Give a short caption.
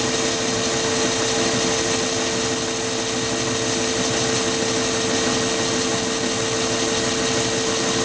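Mini lathe running steadily with a steady whine, its spindle turning at about 615 rpm, while a four-flute end mill in the chuck mills a slot into a metal cylinder held in the toolpost vise.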